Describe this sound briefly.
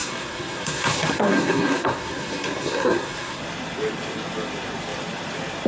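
Ceramic bowls and a spoon being handled and set down on a kitchen counter: a scattering of short knocks and clinks.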